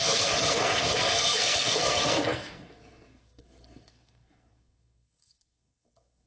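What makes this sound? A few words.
engine cranking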